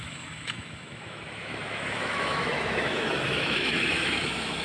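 Single turboprop engine of a Cessna Grand Caravan running on the runway: a steady rush with a low hum that swells from about two seconds in and is loudest near four seconds.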